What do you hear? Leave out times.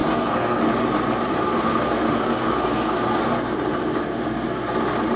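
Electric drill boring a hole into the back of a wooden grand piano key to fit an added lead weight.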